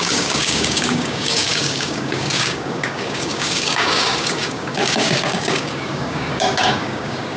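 Soaked rice being pushed with a wooden spoon out of a plastic container and tipped into a large pot of boiling water, with a steady watery hiss under it. Several sharp knocks and clicks of the spoon against the container and pot rim come in a cluster about halfway through and near the end.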